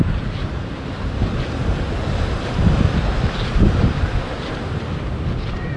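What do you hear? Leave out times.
Wind buffeting the microphone of a handheld camera.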